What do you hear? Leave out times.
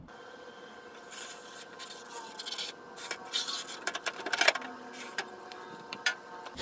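Sheet-metal handling: faint scrapes and light clicks as a ribbed replacement steel door panel is laid on the door skin and slid into place.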